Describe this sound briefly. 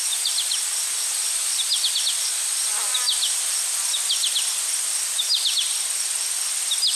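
Forest insects droning on one steady high note.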